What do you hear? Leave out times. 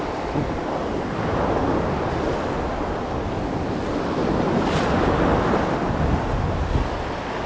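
Choppy sea waves washing and sloshing at close range, with wind buffeting the microphone.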